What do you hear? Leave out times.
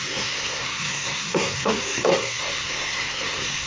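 Sliced vegetables sizzling in a non-stick frying pan while a wooden spatula stirs them, knocking and scraping against the pan at irregular intervals over a steady frying hiss.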